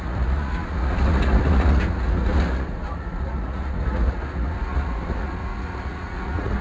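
Racing car's engine running hard, heard from inside the cabin, over a heavy rumble of tyres and underbody on the dirt track; the noise swells to its loudest about one and a half seconds in.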